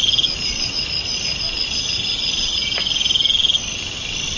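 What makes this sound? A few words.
insects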